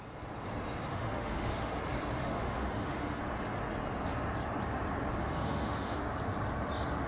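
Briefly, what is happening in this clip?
Steady background rumble of traffic, with faint high chirps and a few short rapid trills of small songbirds scattered through.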